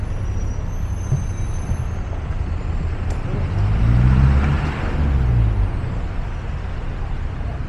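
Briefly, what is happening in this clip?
Road traffic on a wet city street over a steady hiss.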